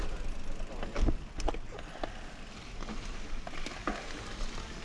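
Mountain bike riding down a wooden ramp and onto dirt: a steady rumble of tyres and rushing air, broken by several sharp knocks and rattles from the bike.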